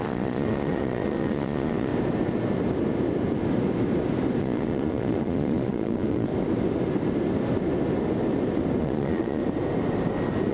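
Steady wind rush and propeller noise of a Skywalker FPV model plane in flight, heard from its onboard camera, with a faint high motor whine about half a second in and again near the end.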